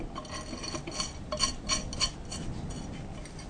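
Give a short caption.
Light metallic clicks and clinks from the steel parts of a homemade tap ratchet being handled and worked by hand.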